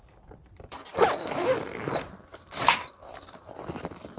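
A plastic tarp rustling and crinkling as it is handled, with two louder crinkles about a second and a half apart.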